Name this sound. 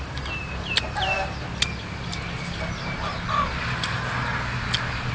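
chicken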